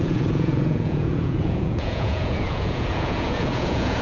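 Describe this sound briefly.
Steady road traffic and wind rush on the microphone of a moving bicycle, with tyre noise from a wet road.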